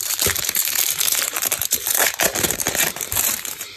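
A trading card pack's foil wrapper being torn open and crinkled by hand: a rapid run of crackles and rips that dies away near the end as the cards come out.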